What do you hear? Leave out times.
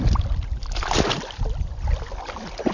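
Shallow water splashing and sloshing in irregular bursts as a hooked walleye thrashes at the surface and is landed by hand, with the angler wading.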